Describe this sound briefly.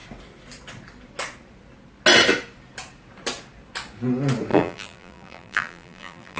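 Metal spoon and chopsticks clinking and knocking against porcelain bowls and plates while eating, a string of separate sharp clicks.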